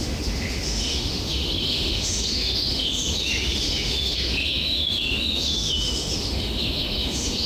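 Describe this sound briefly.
A dense chorus of many small birds chirping and trilling together, over a steady low background rumble.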